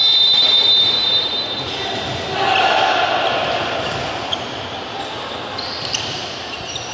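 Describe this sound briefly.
Volleyball match in a reverberant gym.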